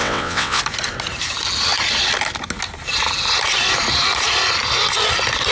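Hand-crank dynamo of a crank-charged solar flashlight being wound by hand to charge its battery: a continuous gear whir with many irregular clicks and ticks.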